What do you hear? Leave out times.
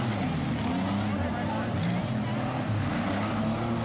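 Several stock compact race car engines running hard on a dirt oval, their pitch rising and falling over and over as the cars speed up and slow down through the laps.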